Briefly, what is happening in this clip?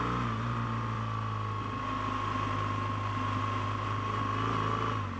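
BMW R1200GS flat-twin motorcycle engine running under way, its pitch rising and falling as the rider opens and closes the throttle through the bends.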